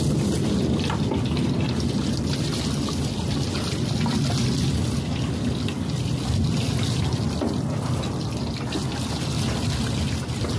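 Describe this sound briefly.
Water from a hose running and splashing inside a packaged rooftop air-conditioning unit as it is washed down, with a few knocks.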